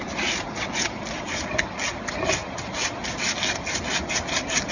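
A golden retriever pawing rapidly in a shallow plastic kiddie pool, its claws scraping in quick repeated strokes, about four a second, coming faster near the end.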